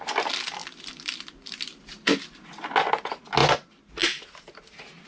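Plastic dust bin and filter of a Coredy R750 robot vacuum being handled: rustling with scattered sharp plastic clicks and clacks, three of them louder in the middle.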